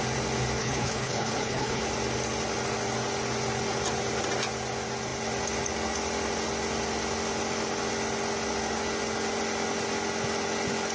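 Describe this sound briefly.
Steady drone of a running machine: a hum of many even tones over a broad hiss.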